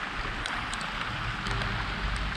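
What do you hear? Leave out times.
Steady rain falling on lake water and lily pads: an even hiss with scattered single drops ticking, over a low rumble of wind.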